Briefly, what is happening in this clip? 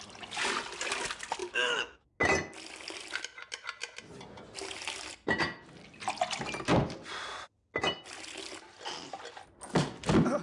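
A quick succession of short, separate sounds, each cutting off suddenly: knocks and thunks of pots and bowls, and thick liquid being poured and ladled into bowls with a slop.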